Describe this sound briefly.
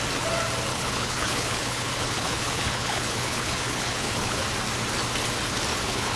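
Steady rain falling, a dense even hiss with a few single drops ticking through it.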